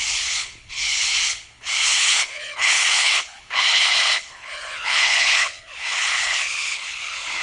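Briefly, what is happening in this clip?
A flock of cockatoos screeching, many harsh calls overlapping almost without a break.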